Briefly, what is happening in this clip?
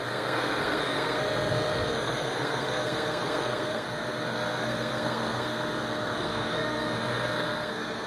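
Boat travel lift's engine running steadily, with a steady whine over it, as the lift drives and turns while carrying a sailboat in its slings.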